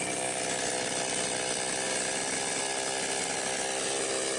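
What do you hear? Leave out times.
Chinese 5200 two-stroke chainsaw idling.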